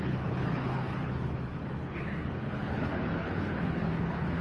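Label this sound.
vehicle engine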